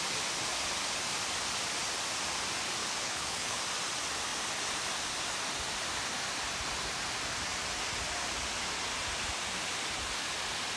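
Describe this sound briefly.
Steady rushing water of a waterfall or cascade, an even unbroken roar with a couple of soft low thumps.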